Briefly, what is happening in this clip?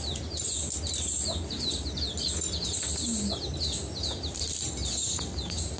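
Small birds chirping over and over, with a few low clucks from chickens, over soft snaps and rustles of moringa leaves being stripped by hand from their stems.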